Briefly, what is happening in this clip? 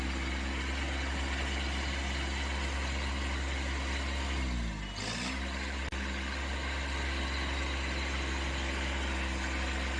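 Kubota B2441 compact tractor's three-cylinder diesel engine running steadily at low speed as it drives.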